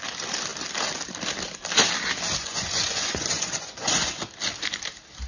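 Tissue paper rustling and crinkling as it is unfolded and pushed aside from folded clothes in a cardboard parcel box, in irregular handfuls, loudest about two seconds in and again about four seconds in.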